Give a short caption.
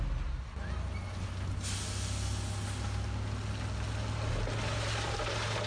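Heavy dump truck engine running steadily while its hydraulic tipper bed raises.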